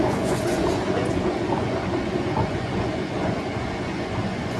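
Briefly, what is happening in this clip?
Hand-spun turntable carrying a wet acrylic paint pour, its bearing whirring steadily and fading as the spin slows to a stop.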